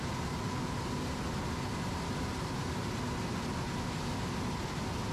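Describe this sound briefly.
Combine harvester at work in standing corn: a steady, unbroken running of heavy diesel engine and threshing machinery, with a faint even whine above it.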